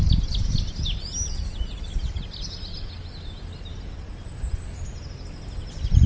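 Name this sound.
wind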